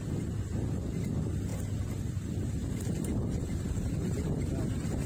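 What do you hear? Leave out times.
Wind buffeting the microphone over the low rumble of a moving vehicle, swelling and easing with a few brief lulls.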